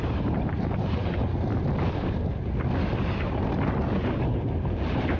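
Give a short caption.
Freight train cars rolling directly over a microphone set between the rails: a loud, unbroken rumble and rush of air, with frequent sharp clacks as the wheelsets pass over the rails.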